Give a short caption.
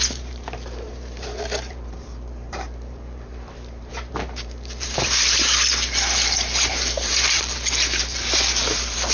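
A sealed trading-card box being unwrapped by hand: scattered taps and knocks as it is handled.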